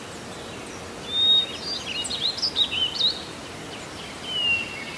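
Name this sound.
bird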